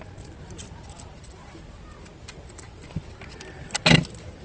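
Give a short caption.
Utility knife working on a coaxial cable, with small clicks and scrapes as the cable is handled and stripped.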